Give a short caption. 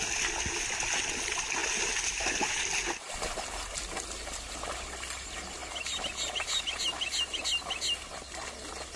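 A pair of bullocks and their plough sloshing through a flooded paddy field, with splashing and trickling water and many small splashes.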